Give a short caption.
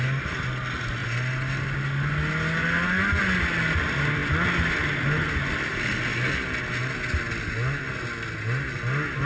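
Ski-Doo Summit X snowmobile's two-stroke engine running under way, its pitch rising and falling with the throttle.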